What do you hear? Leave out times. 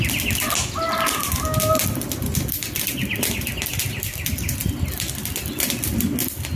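Wood campfire crackling, with frequent sharp pops over a low rushing burn.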